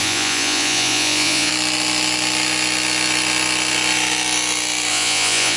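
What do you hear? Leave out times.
Battery-powered press tool crimping a copper press-fit T fitting onto copper pipe.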